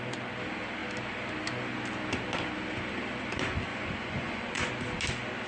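Plastic middle frame of a Samsung Galaxy A41 being set back onto the phone and pressed down by hand, giving about five sharp plastic clicks between two and five seconds in, over a faint steady hum.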